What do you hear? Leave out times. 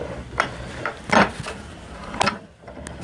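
A steel bench vise being unwound and a 3D-printed ABS part taken out of its jaws, with scattered metallic clicks, knocks and scrapes.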